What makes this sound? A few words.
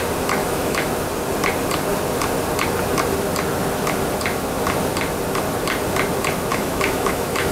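toggle switch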